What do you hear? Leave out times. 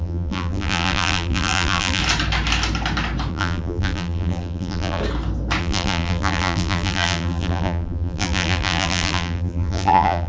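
Dog nosing and eating from a plastic puzzle slow feeder: rapid, irregular clicks and clatter of the plastic pieces and kibble.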